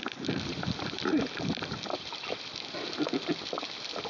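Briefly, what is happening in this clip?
Underwater ambience heard through a camera housing: a steady hiss with scattered crackling clicks.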